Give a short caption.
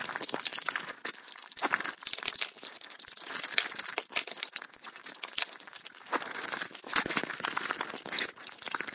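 Close-miked eating sounds: wet chewing, with tearing and crinkling as spicy braised pig's feet (jokbal) are pulled apart and eaten. Short clicks and crackles run on with little pause.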